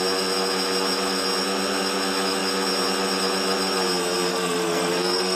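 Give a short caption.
Tricopter's electric motors and propellers whining steadily, picked up by the camera on board.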